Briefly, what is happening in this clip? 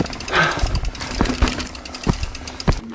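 Mountain bike ridden fast over a rough dirt trail: tyres crunching on dirt.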